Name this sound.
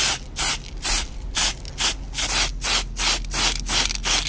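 hand rubbing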